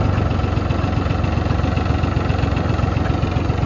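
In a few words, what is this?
tractor engine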